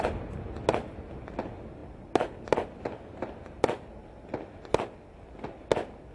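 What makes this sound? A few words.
fireworks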